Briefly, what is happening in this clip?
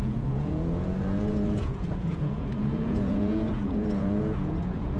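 Nissan S15's engine heard from inside the cabin while drifting, revving up and down again and again as the throttle is worked through the corners.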